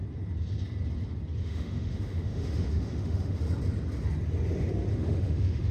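Freight train cars rolling past with a steady low rumble that grows slightly louder.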